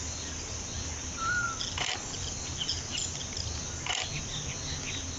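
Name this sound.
camera shutter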